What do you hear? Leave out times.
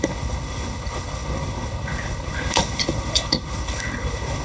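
Knife cutting fresh broccoli on a wooden chopping block.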